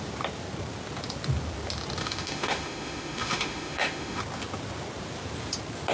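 Hard plastic parts of a transforming Ptera Freeze Zord toy clicking as they are twisted and fitted together by hand. There are a few sparse, sharp clicks with quiet between them, the three loudest about a second or two apart.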